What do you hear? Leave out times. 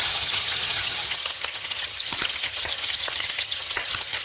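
Food frying in hot oil.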